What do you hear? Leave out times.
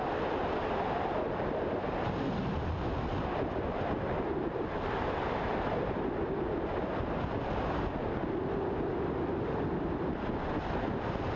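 Loud, steady rush of wind buffeting a body-worn camera's microphone as a rider speeds down a long zip wire. A wavering hum runs under the wind.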